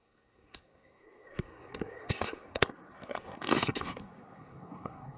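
Handling noise from a camera phone being moved about: near silence for about a second, then rustling and scraping with several sharp clicks, the loudest rustle a little before four seconds in.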